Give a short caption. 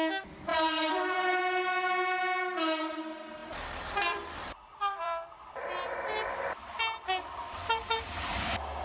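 A run of British passenger train horns, several separate two-tone blasts, with the noise of trains running past the platform between them.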